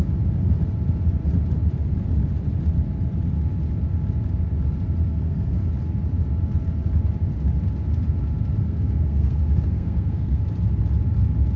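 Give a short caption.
Steady low rumble of a jet airliner heard from inside the cabin as it rolls along the runway, with a faint steady whine above it.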